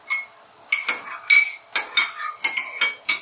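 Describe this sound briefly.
Dishes and cutlery clattering and clinking in a kitchen.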